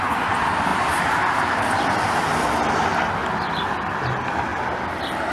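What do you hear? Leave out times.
Street traffic: a car driving past.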